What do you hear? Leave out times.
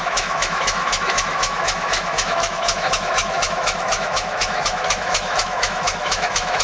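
An old 1975 10-horsepower engine running steadily with a fast, even beat, turning a flat belt drive.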